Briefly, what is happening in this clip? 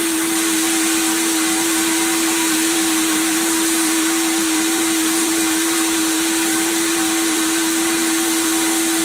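Sandblast cabinet in use: the steady hiss of a blast gun stripping rust from a steel toy car part, over a steady machine hum.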